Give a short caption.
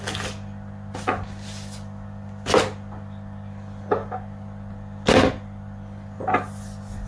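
Kit boxes and bottles being put into a cardboard box and set down on a tabletop: about a dozen irregular knocks and thunks, with a steady low hum underneath.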